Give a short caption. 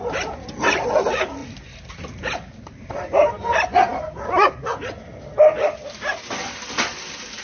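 A pack of street dogs whining, yipping and barking.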